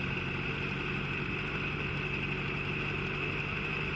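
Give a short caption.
Vintage tractor engine running steadily under load as it pulls a plough through the ground.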